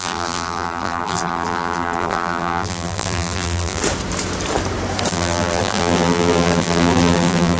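Footsteps pushing through brush and undergrowth, with scattered sharp cracks of twigs and stems. In the second half a low, steady engine hum builds, like a vehicle approaching on the nearby road.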